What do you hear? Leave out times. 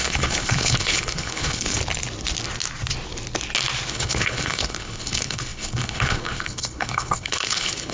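Hands crushing dried blocks of reformed gym chalk. Brittle chunks snap with irregular sharp cracks over a gritty crumbling.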